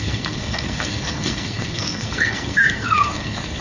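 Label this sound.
puppy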